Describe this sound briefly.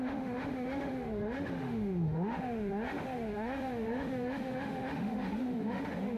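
Motorcycle engines revved hard while standing, more than one at once.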